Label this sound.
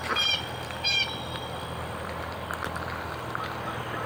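bird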